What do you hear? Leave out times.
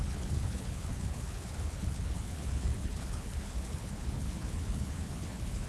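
Heavy rain falling with a steady hiss.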